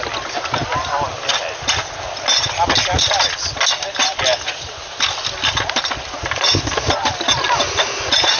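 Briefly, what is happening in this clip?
Two-wheeled field gun being hauled over grass by hand.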